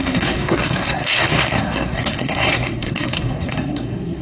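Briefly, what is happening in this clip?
Plastic candy wrapper crinkling as it is handled and gummy candies are taken out of it.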